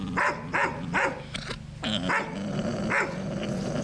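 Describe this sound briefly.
Maremma livestock guardian dog barking over and over in irregular runs of sharp barks.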